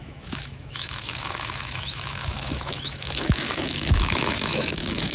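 Water running out of a hose outlet through an open blue ball valve, a thin stream splashing onto the grass. It starts about a second in and grows a little louder. The stream is weak, showing low pressure in the water line, which is leaking somewhere.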